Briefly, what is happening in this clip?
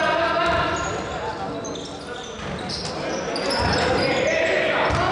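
Basketball game in a gym: a ball bouncing on the hard court and players and spectators shouting, echoing in the large hall.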